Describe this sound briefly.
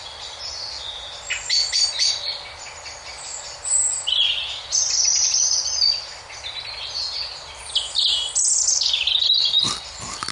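Small birds chirping in the background.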